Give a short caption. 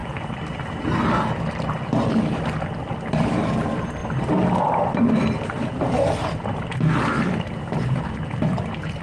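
Thick carrot halwa bubbling and plopping in a large steel pot while a metal ladle stirs it and scrapes the pan, in irregular bursts. The milk is cooked down almost dry, with ghee just stirred in.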